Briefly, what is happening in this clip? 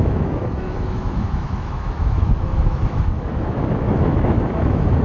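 Wind buffeting the microphone of a camera carried on a moving road bicycle: a loud, steady rumble.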